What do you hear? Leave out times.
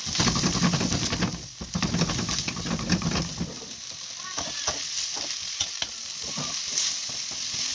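Beef chunks, onions and green peppers frying in a hot wok.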